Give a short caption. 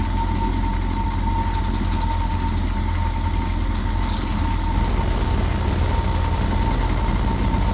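Cessna 172P Skyhawk's four-cylinder Lycoming engine and propeller droning steadily inside the cabin on final approach.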